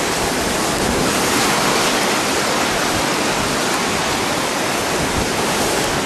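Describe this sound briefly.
Atlantic surf washing onto a sand beach: a steady, even rush of waves.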